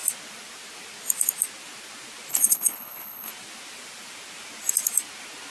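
Computer mouse clicking faintly: four short groups of two or three quick, high-pitched clicks, a second or more apart.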